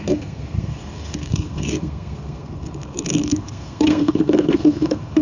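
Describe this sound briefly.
Fingers tapping rapidly on a hollow plastic swing seat, in two long runs of quick sharp taps with a low ringing note under them.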